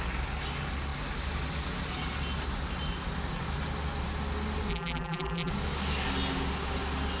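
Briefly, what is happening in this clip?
Steady low rumble of a car's engine and tyres on a wet road, heard from inside the cabin, with heavy trucks and buses running alongside in traffic.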